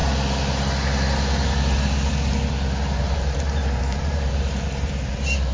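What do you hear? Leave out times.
Motor traffic passing close by on a two-lane road.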